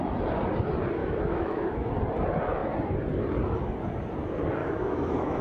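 Soko G-2 Galeb jet trainer's Rolls-Royce Viper turbojet at takeoff power through the takeoff roll and lift-off: a steady, loud rushing jet noise.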